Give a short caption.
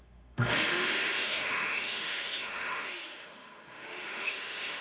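A sensor faucet runs briefly.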